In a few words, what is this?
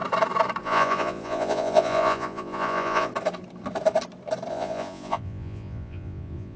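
blade scraping plastic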